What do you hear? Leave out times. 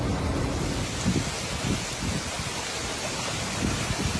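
Heavy rain and rushing floodwater: a loud, steady hiss of downpour that shifts abruptly a few times.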